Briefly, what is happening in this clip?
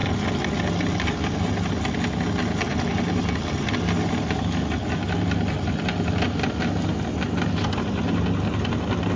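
Electric meat grinder's motor running steadily with a low, evenly pulsing hum as cake is forced through the cutting plate.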